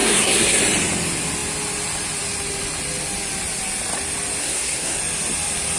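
A vehicle's engine running steadily, with a mechanical rattle.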